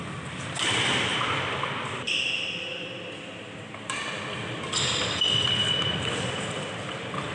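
Badminton rackets striking the shuttlecock in a doubles rally: about six sharp smacks at uneven intervals, each ringing on in a large echoing hall.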